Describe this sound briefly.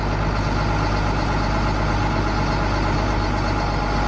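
Caterpillar 3126 six-cylinder turbo diesel idling steadily with the PTO engaged, driving the hydraulic pump for the Hiab knuckle-boom crane as the boom is unfolded from its control valve levers; a steady whine sits over the engine.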